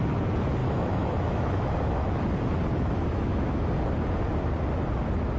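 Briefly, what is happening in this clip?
Steady wind rush over an action camera's microphone while riding a Yamaha MT-09 Tracer 900 at cruising speed. The bike's three-cylinder engine, fitted with an Akrapovic exhaust, runs evenly underneath.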